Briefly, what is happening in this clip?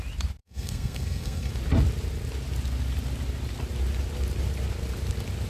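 Sharp knocks, like a blade or tool striking: a few single strikes.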